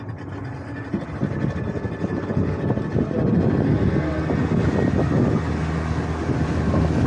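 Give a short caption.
Boat motor running steadily.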